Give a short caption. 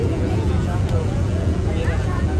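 Busy roadside traffic: a steady low engine and traffic rumble with people talking.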